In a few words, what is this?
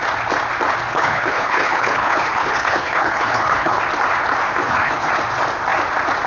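applause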